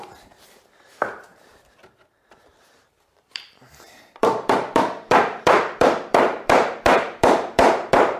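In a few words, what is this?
hammer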